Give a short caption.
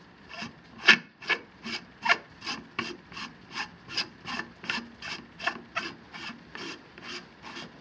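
Helical focuser on a Lunt 40mm solar telescope being screwed onto the tube by hand.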